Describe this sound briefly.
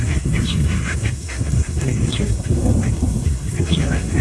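A large flock of mallard ducks quacking.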